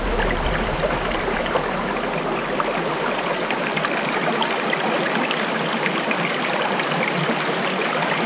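Shallow, rocky forest creek babbling over stones: a steady rush of running water. It cuts off abruptly near the end and gives way to a few low thumps on the microphone.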